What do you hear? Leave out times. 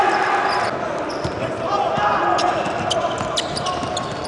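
In-arena basketball game sound: a basketball bouncing on the court amid crowd noise in a large, echoing hall.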